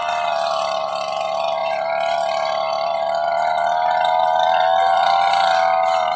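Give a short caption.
Backpack brush cutter engine running steadily under load, its pitch wavering with the throttle as it cuts through grass and weeds.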